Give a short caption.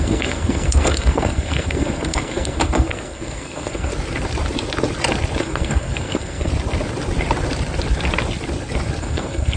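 Bicycle tyres rolling on a wet dirt and gravel road, a steady gritty, splashy hiss with scattered sharp clicks from the bike and grit.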